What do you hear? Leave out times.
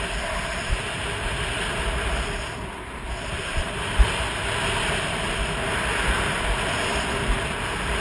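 Skis gliding and carving on groomed piste snow, a steady scraping hiss mixed with wind buffeting the camera's microphone.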